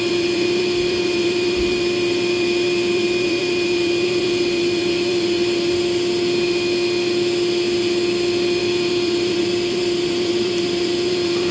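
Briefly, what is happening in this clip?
Vacuum cleaner running steadily: a constant motor hum with a higher whine over an even rush of air, unchanged throughout.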